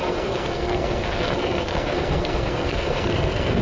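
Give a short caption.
Mountain bike tyres rolling over a gravel trail: a steady crunching hiss scattered with small sharp clicks and rattles, with some wind on the microphone.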